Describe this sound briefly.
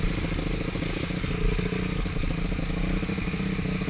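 Dirt bike engine heard from on board, revving up and down repeatedly through the trail riding with a rushing hiss over it.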